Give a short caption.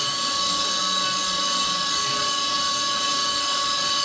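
CNC mill spindle running a 1/8-inch ball end mill through light 3D profiling passes under flood coolant. It gives a steady whine of several fixed high tones over the hiss of the coolant spray.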